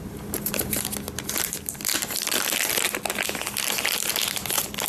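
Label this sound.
plastic bag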